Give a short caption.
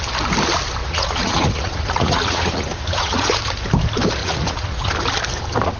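Splashing of feet wading through shallow creek rapids, in irregular steps, while a kayak is towed upstream over the riffle at low tide; water runs and ripples over the rocks throughout.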